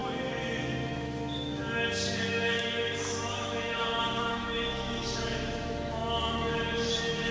Fragment of a mass in de Cathédrale de Notre Dame (2). Binaural recording.